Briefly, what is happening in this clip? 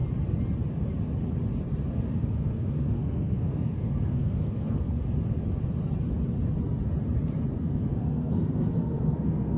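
Steady low cabin noise of an Airbus A350-900 in cruise flight.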